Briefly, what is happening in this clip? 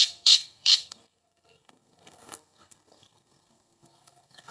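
Caged myna calling.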